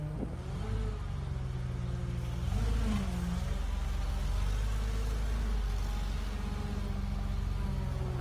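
2005 Hyster 11,000 lb propane forklift's engine running as it drives and turns, revving up about a second in and again around three seconds, holding there, then falling back to a lower idle near the end.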